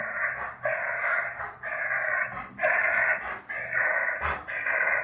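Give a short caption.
Golden retriever breathing with stridor.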